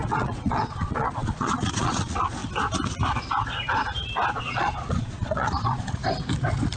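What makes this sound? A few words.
dog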